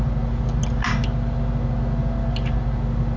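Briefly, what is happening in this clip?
Computer mouse clicking.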